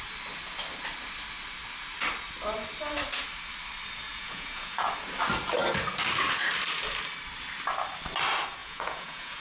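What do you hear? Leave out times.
Scattered clinks and knocks of dishes and metal utensils on a tiled floor, with brief voices now and then.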